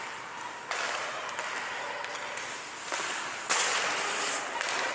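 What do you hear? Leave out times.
Hockey skate blades scraping across rink ice in several long scrapes with sudden starts.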